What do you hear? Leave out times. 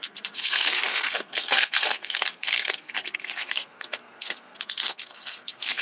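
A stack of glossy hockey trading cards being flipped and shuffled by hand.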